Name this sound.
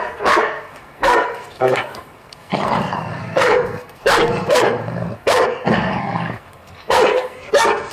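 dog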